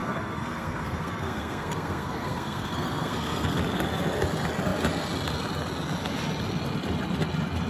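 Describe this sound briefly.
0 gauge model diesel locomotives and goods wagons running along the layout's track.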